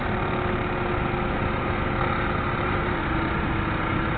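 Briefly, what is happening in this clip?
Small drive motor of a radio-controlled model destroyer running steadily under way, heard from a camera on its aft deck, a faint even whine over water and air noise.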